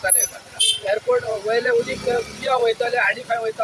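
A man talking continuously in a local language.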